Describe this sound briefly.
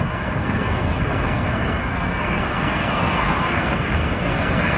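Airliner engines running loudly as an aircraft passes.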